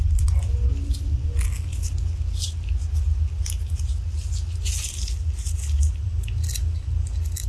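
Small, sharp metallic clicks and scrapes as a gas ring is worked into its groove on an AR-15 bolt by hand, over a steady low hum.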